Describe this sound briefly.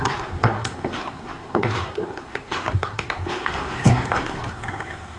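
A metal spoon clicking and scraping against a small plastic cup of applesauce while someone eats from it, mouth sounds mixed in. The clicks are quick and irregular.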